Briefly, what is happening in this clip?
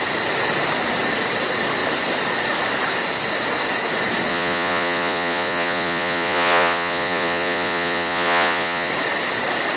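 Steady insect chorus: a continuous high shrill with a faster, very high pulsing trill above it. Three brief faint clicks break through it.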